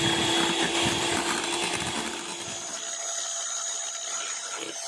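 Electric hand mixer running steadily at medium speed, its beaters whipping meringue (egg whites and sugar) from soft peak toward stiff peak. About halfway through the motor's hum drops and the sound becomes quieter and thinner.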